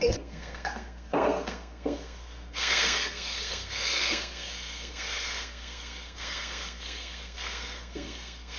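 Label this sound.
breathing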